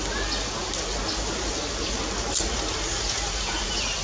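Steady outdoor background noise with a faint low hum, a couple of faint ticks about a second in, and one sharp click or snap about two and a half seconds in.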